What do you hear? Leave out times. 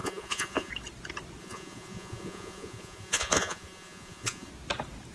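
Irregular light clicks and rustles of hands handling makeup, with lipstick tubes being uncapped.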